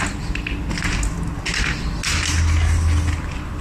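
Footsteps crunching on grit and debris on a concrete floor, a step roughly every second.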